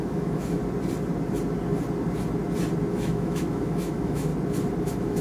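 Paintbrush stroking back and forth on watercolor paper, about two to three strokes a second, faint over a steady low hum.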